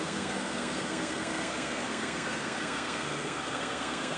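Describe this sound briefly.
World Ruilong crawler combine harvester running under load as it cuts rice: a steady engine drone under a dense, loud machinery noise.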